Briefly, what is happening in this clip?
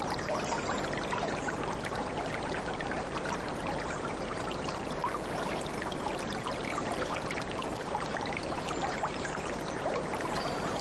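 Whitewater river rapids rushing steadily over and around boulders, with brief sharper splashes standing out now and then.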